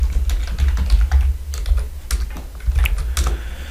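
Typing on a computer keyboard: a quick run of keystrokes that stops shortly before the end, over a low steady hum.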